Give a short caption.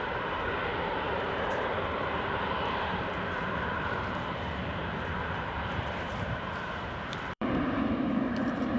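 Jet airliner engine noise, a steady dense rumble from aircraft on the runway.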